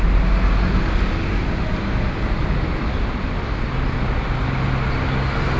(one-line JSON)
{"title": "Minsheng E. Rd., Songshan Dist. - on the Road", "date": "2014-02-08 13:34:00", "description": "walking on the Road, Traffic Sound, Birds singing, Binaural recordings, Zoom H4n+ Soundman OKM II", "latitude": "25.06", "longitude": "121.54", "timezone": "Asia/Taipei"}